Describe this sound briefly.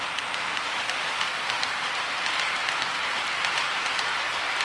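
Model railway freight train of JNR Chiki 7000 flat wagons rolling past on track: a steady hiss of small metal wheels on the rails, peppered with tiny rapid clicks.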